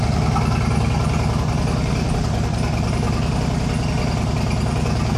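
2009 Harley-Davidson Dyna Super Glide's Twin Cam 96 V-twin engine idling steadily.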